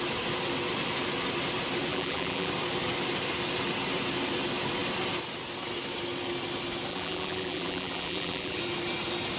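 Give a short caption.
Large band sawmill ripping through a teak log: a loud, steady hiss of the blade in the wood over a constant hum from the machine.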